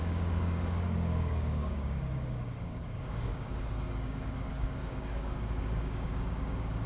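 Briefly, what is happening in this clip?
BMMO D9 double-decker bus's diesel engine running under way, heard from on board.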